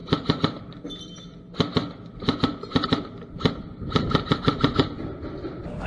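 Airsoft guns firing, sharp cracks in short rapid strings of shots, several volleys about a second apart.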